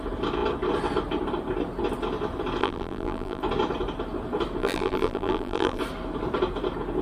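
Steady room hum with scattered light clicks and rustles.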